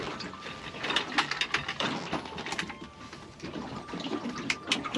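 Water splashing and sloshing, with a run of sharp clicks and knocks.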